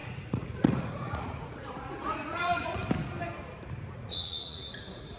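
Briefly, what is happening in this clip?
Basketball game on a hardwood gym floor.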